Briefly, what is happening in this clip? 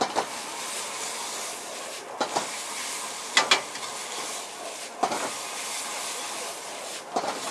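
Egg fried rice sizzling in a wok over a gas burner.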